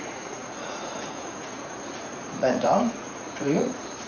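Steady high-pitched chirring of insects. A man's voice comes in briefly twice in the second half, louder than the insects.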